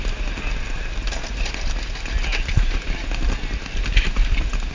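Irregular sharp clacks on cobblestones over the hubbub of a busy square, with a steady low wind rumble on the microphone.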